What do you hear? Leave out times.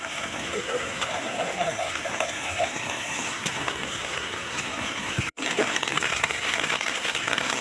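A steady high insect trill with low wind rumble and repeated sharp snaps as a water buffalo calf crops grass.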